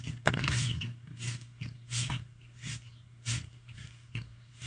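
Newly hatched Muscovy ducklings peeping: short, high chirps that fall in pitch, repeated about every half second.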